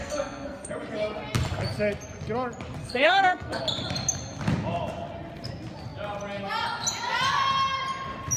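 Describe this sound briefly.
Indoor basketball game in a gymnasium: a ball bouncing on the hardwood floor, sneakers squeaking, and spectators and players shouting in the echoing hall.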